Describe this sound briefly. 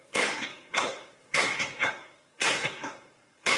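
Metal clanks as a Jeep Wrangler's rear brake rotor, flipped and held on by half-tightened lug nuts, is yanked outward as a makeshift slide hammer, knocking against the nuts to drive the axle shaft out of the axle housing.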